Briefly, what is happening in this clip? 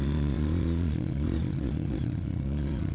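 Honda CRF230F dirt bike's single-cylinder four-stroke engine running hard under load on a trail. The revs dip and climb again several times with throttle and gear changes.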